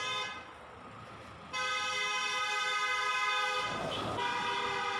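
Vehicle horn sounded in two long, steady blasts: the first cuts off about half a second in, and the second starts just under two seconds in and is held for about four seconds. A short rushing noise runs under the horn about four seconds in.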